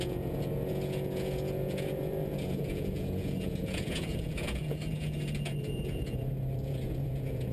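Subaru rally car's flat-four engine pulling hard on a gravel stage, heard from inside the cabin: the engine note climbs at the start, settles lower in the middle and climbs again near the end. Gravel pinging off the underside and interior rattles click throughout.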